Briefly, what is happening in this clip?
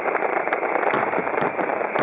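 Fireworks finale: a dense, unbroken barrage of aerial shell bursts and crackling, the bangs following so fast that they run together into one continuous rattle at a steady loud level.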